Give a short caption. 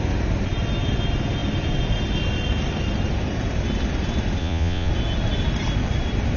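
Passenger train running away along the track, a steady low rumble with no breaks.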